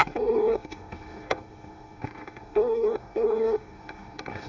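Telephone ringing tone heard down the line while a call connects. It comes in the British double-ring pattern: two short rings close together, a pause of about two seconds, then two more.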